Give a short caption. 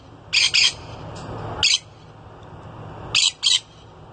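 Pet conures squawking.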